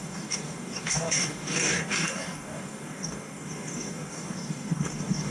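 Several sharp metal clanks and knocks as cast iron radiator sections are handled on a hand truck, loudest about a second in.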